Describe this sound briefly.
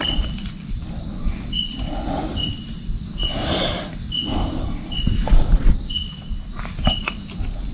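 Night insect chorus of a tropical forest.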